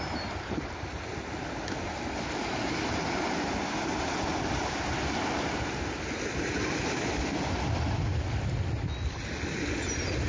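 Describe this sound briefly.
Small sea waves breaking and washing up on a sandy beach.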